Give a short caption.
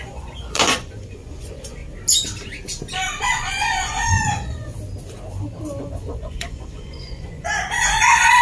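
A rooster crowing.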